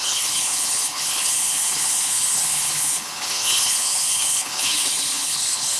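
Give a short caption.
Wood lathe running with a steady faint motor hum while something scrapes against the spinning wood, making a continuous hissing rub. The rub is broken now and then by brief sharp knocks and short pauses.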